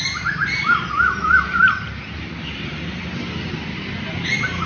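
A bird calling in two bouts of quick, repeated rising-and-falling notes, one over the first two seconds and another near the end, over a low steady rumble.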